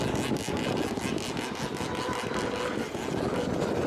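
Two-stroke gasoline engine of a radio-controlled racing boat running steadily at high revs while the boat planes across the water.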